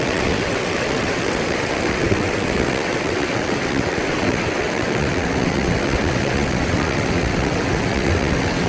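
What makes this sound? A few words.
rushing noise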